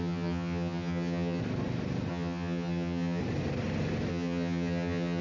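A motor engine running steadily nearby, a low drone made of several held tones whose note shifts about two and a half seconds in.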